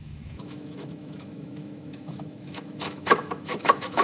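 Steel front lower suspension arm of a Ford C-Max being pulled free of its mounts by hand, clinking and knocking against the subframe, several sharp metallic clinks in quick succession from about three seconds in, over a faint steady hum.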